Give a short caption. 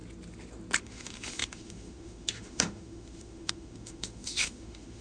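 Small plastic slime containers being handled and opened.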